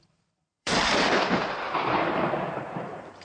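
A single shotgun shot from an over-under shotgun at a clay target, followed by a long rolling echo that fades away over about two and a half seconds.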